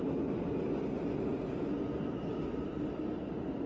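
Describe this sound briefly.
R160 subway train pulling out and accelerating: its propulsion whines in tones that step and glide upward over the rumble of steel wheels on the rails.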